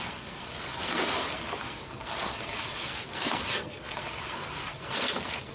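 Gloved hands sweeping used wood shavings across a linoleum coop floor and letting them spill into a wheelbarrow: a run of rustling scrapes, one every second or so.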